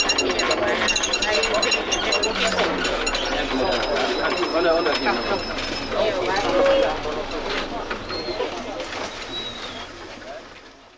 RobotAtWork Porte de Ménilmontant RadioFreeRobot
Paris, France